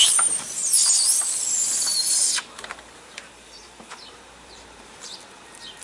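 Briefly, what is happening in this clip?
Cats' territorial yowling in a standoff.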